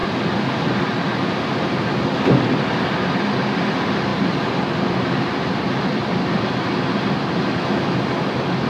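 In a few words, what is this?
wind noise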